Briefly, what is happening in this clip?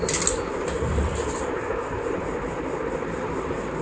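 Steady low background hiss of room tone.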